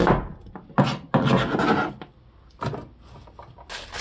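Kitchen knife slicing an onion on a cutting board, a couple of cuts in the first second, then rubbing and handling sounds. Near the end a plastic bag crinkles.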